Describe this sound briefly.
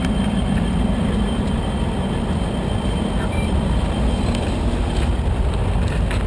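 Steady rushing wind and road rumble on a handlebar-mounted camera as a bicycle is ridden along a paved street, with frequent short rattles and knocks from the bike over bumps. A motor vehicle's low hum rises and fades at times, as traffic passes.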